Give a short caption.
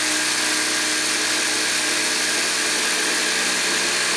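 Festool Carvex 420 jigsaw running steadily as it cuts a curve through 42 mm thick timber, the blade set to zero pendulum so it strokes straight up and down.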